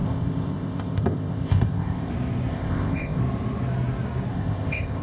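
Steady low hum of a supermarket freezer aisle, with a faint steady tone over it and one soft knock about one and a half seconds in.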